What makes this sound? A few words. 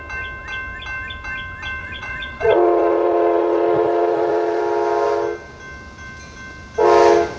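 train horn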